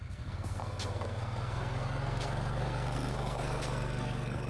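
Side-by-side utility vehicle's engine running as it drives off along a gravel track: a steady low hum that grows louder over the first couple of seconds, then eases off slightly near the end.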